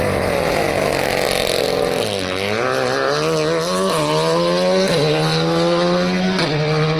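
Renault Clio rally car's engine at full throttle going past. Its pitch falls as it goes by, then climbs in steps as it changes up through the gears several times, accelerating away.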